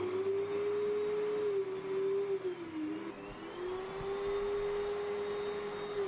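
Canister vacuum cleaner's motor running with a loud, steady whine. The pitch dips and recovers about halfway through, then falls near the end.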